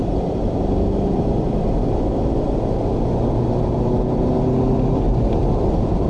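Alfa Romeo car's engine and tyre noise heard inside the cabin, a steady low drone with a faint engine tone, running in third gear on the track.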